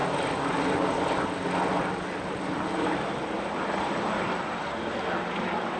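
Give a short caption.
Police helicopter flying overhead.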